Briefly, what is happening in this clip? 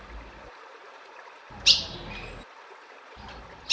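Female ultramarine grosbeak (azulão) giving its contact call.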